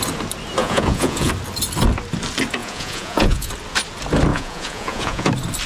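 Keys jangling and clicking in the rear door lock of a Honda hatchback, then the door handle pulled and the rear door opened, a run of small clicks and knocks.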